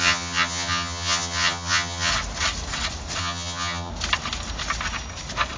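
Sump drain plug being unscrewed by gloved fingers after it has been cracked loose: a quick, irregular run of short scratchy rubs, several a second, over a low rumble.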